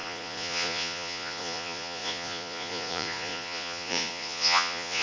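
Water running from a garden hose onto a tiled floor, a steady splashing flow. A few short knocks and a brief squeak near the end as things are handled.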